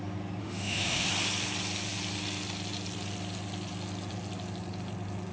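Hot-oil tadka of dried red chillies and garlic poured onto cooked daal, sizzling loudly from about half a second in, then slowly dying down, over a steady low hum.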